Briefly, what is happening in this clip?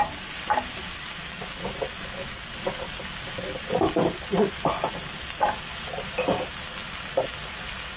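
Beef browning in an enamelled casserole pot, sizzling steadily, with scattered soft knocks as chunks of courgette and carrot are dropped into the pot.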